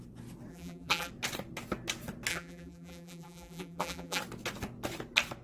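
A tarot deck being shuffled by hand, the cards slapping together in quick clicks: one flurry about a second in and another about four seconds in.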